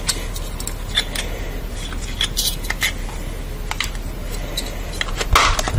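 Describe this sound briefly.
Handling noise from a small plastic USB tester and its snap-on black plastic end caps: scattered light clicks and rustles.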